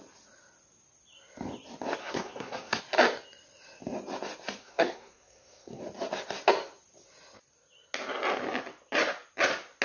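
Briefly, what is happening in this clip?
Kitchen knife striking a plastic cutting board in groups of sharp knocks while slicing pork fat.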